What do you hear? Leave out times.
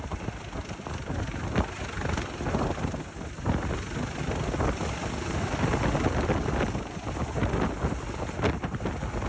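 Helicopter's rotor and turbine engines as it hovers in and sets down on a helideck, mixed with heavy wind buffeting the microphone.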